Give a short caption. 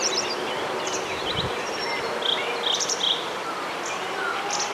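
Several songbirds singing and chirping.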